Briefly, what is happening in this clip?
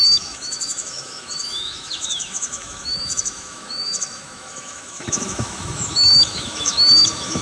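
Small songbirds singing.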